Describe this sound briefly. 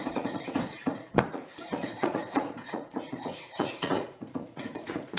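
Metal fork scraping and clinking against a glass baking dish, mixing precooked corn flour into a wet dough in rapid, irregular strokes.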